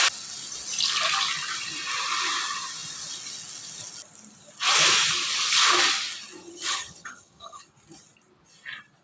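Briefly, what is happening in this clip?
Water poured into a hot stainless steel kadhai of ghee-fried onions and spices, sizzling and hissing loudly.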